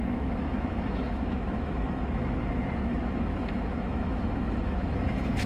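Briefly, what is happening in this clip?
A resin UV curing station running with a steady low hum from its turntable motor as it turns the print. There is one soft low thump late on.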